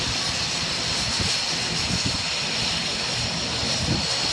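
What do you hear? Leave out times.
A Flybe airliner's engines running on the runway: steady engine noise with a high whine.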